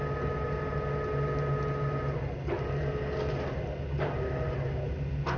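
Steady engine hum with a constant low drone and a few steady higher machine tones, broken by a few faint knocks.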